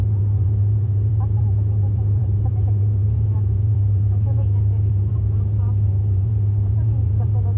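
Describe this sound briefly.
Steady drone of an airliner in flight, heard inside the passenger cabin, with a strong, unchanging low hum. Faint talking sits underneath it.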